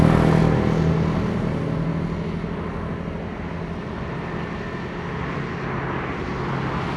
at the Bridge, Traffic Sound
Zoom H2n MS +XY